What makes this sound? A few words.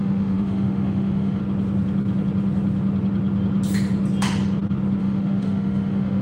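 machine hum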